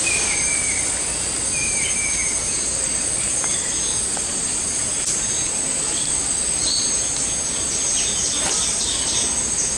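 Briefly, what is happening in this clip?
Tropical forest ambience: a steady high-pitched insect drone throughout.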